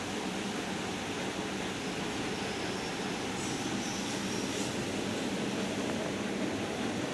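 Steady rushing of running water, an even hiss with no rhythm or breaks.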